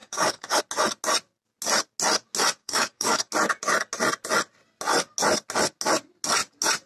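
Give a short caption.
A small hand file stroking back and forth on the steel of an old auger bit. The strokes come in quick runs with short pauses.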